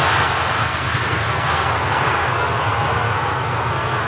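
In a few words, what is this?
jet airliner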